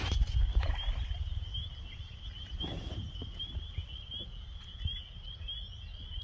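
A steady, high-pitched pulsing animal call, about six pulses a second, over a low rumble on the microphone.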